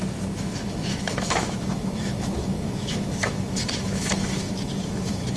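Sheets of paper being handled and shuffled on a desk: faint, scattered rustles and light taps over a steady low hum.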